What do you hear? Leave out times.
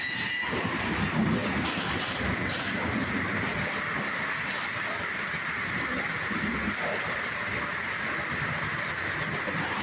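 Automatic log sawing line running: a loud, steady din of saw motors and chain conveyors, with clattering as logs move along.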